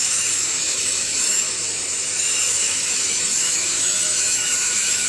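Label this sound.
grinder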